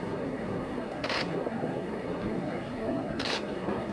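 Camera shutters clicking in three short bursts, one right at the start, one just over a second in and one near the end, over a quiet, steady background.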